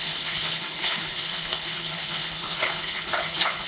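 Chopped onion sizzling in hot oil in a frying pan, with a few light clicks of a wooden spatula.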